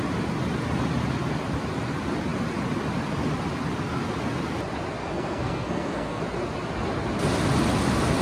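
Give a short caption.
Yongwon SP400 cone crusher running under load, with rock pouring into its feed bowl: a loud, steady wash of noise from stone and machinery.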